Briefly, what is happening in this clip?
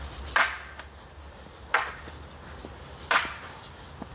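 Two long wooden staffs clacking together in a paired drill.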